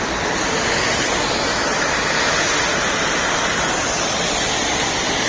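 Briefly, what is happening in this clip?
Steady outdoor city ambience: an even hiss-like wash of distant sound, with faint slow swells and no distinct events.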